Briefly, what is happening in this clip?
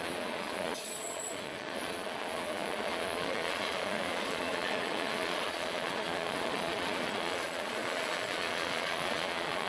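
Freight train of autorack cars rolling past at speed: loud, steady wheel-on-rail rolling noise with a thin steady whine.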